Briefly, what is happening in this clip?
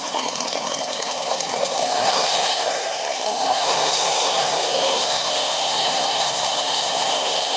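Two-stroke chainsaw cutting into a tree trunk, its engine revving up and down under load.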